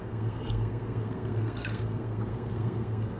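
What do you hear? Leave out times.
Wet squelching and dripping as hands squeeze and tear apart a slimy, translucent piece of seafood, with a few sharper wet smacks scattered through, over a steady low hum.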